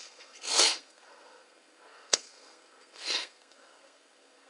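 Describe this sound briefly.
Vinyl LP jackets in clear plastic sleeves being flipped forward one at a time.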